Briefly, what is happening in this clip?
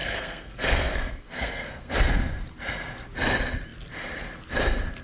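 A mountain biker's heavy, regular breathing.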